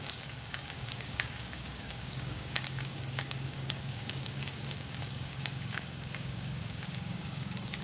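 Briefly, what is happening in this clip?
Small dried fish (daing) frying in hot oil in a wok: a steady sizzle with frequent sharp crackling pops. A steady low hum sits underneath.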